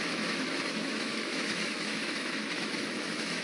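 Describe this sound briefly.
Zubr-class air-cushion landing hovercraft running close by: its gas turbines and three large ducted propellers make a loud, steady roar, with the hiss of spray blown up by its air cushion, as it comes in over the shallows and up onto the beach.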